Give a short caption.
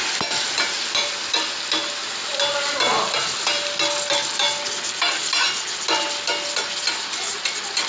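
Minced meat and chopped tomatoes sizzling in a hot pan, with a metal spoon stirring and knocking against the pan.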